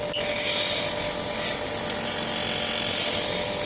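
Small electric servo motor of a homemade RC tractor's aluminium grab clamp whining steadily as the clamp moves, with a sharp click near the start.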